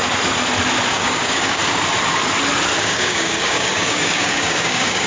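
Steady rush of flowing river water, even and unbroken, with a thin steady high tone above it.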